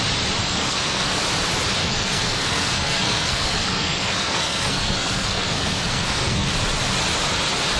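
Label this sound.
wind and rain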